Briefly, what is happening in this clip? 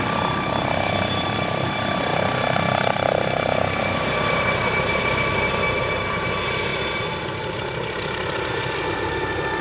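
MD 902 Explorer twin-turbine NOTAR helicopter lifting off and flying toward and past: steady high turbine whine over rotor noise.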